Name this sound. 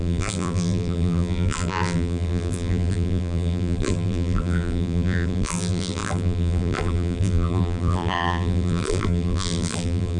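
hands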